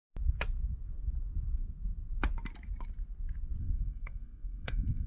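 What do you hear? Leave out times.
Dry sticks snapping and cracking in irregular sharp breaks, over a low rumble of wind on the microphone.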